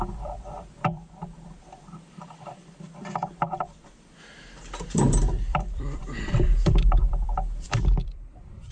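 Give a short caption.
Irregular metallic clicks and knocks of hands, a setting tool and a detent cap and snap ring against a transmission case during fitting.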